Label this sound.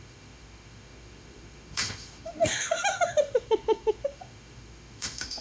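laughter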